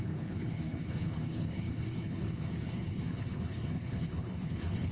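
Airbus A320 flight simulator's reproduced sound of the jet engines at take-off thrust during the take-off roll: a loud, steady low rumble with a faint high whine.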